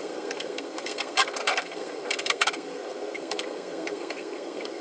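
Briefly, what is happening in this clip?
A person moving and handling things at a wooden table: scattered small clicks and taps, some in quick clusters, over a steady hum.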